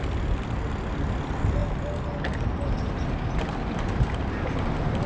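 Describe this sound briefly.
Bicycle riding over paving stones: a steady rushing of air and tyre noise.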